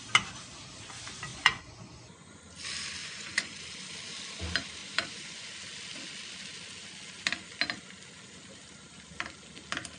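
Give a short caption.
Beaten egg sizzling as a thin egg sheet fries in a lightly oiled nonstick frying pan, with scattered clicks and scrapes of a utensil against the pan.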